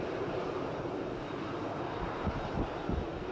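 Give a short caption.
Jet airliner engines running as the plane rolls along the runway.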